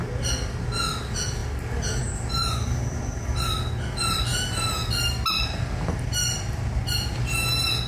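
Miniature dachshund puppies squeaking: short, high-pitched squeals come again and again at irregular intervals over a steady low hum, with a sharp click about five and a half seconds in.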